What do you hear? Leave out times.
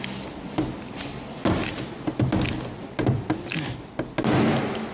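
Ratchet wrench clicking in irregular bursts as it turns the housing bolts of a rebuilt steering box tight, with metallic clinks of the tools and parts.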